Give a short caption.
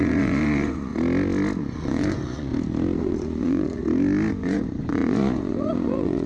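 Off-road vehicle engine running and revving, its pitch repeatedly rising and falling in quick sweeps.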